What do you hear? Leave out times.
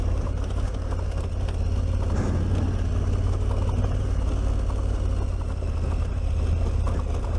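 Large adventure motorcycle engine running steadily, a loud low drone.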